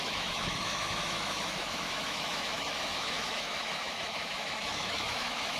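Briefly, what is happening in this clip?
Kubota farm tractor's diesel engine running steadily under load as it drives through a flooded, muddy paddy, with water and mud churning around the wheels.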